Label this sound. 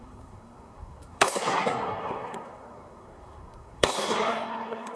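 pistol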